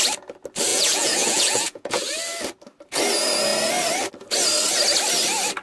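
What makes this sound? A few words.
power drill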